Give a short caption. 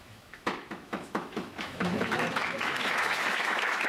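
Audience applauding.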